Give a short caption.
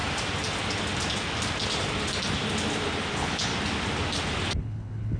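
Steady rain falling, with many sharp close ticks of drops landing.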